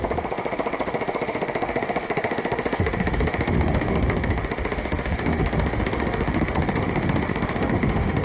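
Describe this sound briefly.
A small engine runs steadily with a rapid pulsing beat.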